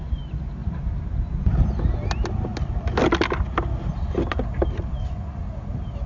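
Light plastic clicks and clacks of a scooter's battery terminal cover being unclipped and lifted out, a few short taps with the loudest cluster about three seconds in.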